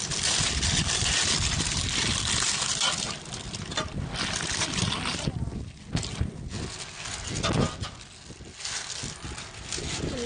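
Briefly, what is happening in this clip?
Plastic bag crinkling and rustling over a bare hand as it scoops a milky rice-flour batter from a plastic tub and works it into dry rice flour in a plastic basin, with some liquid sloshing and pouring.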